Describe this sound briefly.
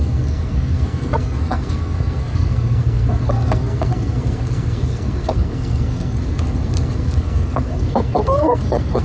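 Hens clucking.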